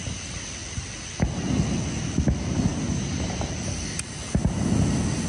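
HellCat consumer firework rockets: several sharp pops and bangs over a steady rushing hiss, with close pairs of bangs about two and four seconds in.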